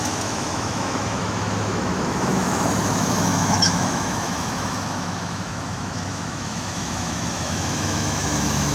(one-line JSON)
{"title": "University, Windsor, ON, Canada - Street sounds", "date": "2015-12-06 21:43:00", "description": "Street sounds off KCF", "latitude": "42.31", "longitude": "-83.06", "altitude": "185", "timezone": "America/Toronto"}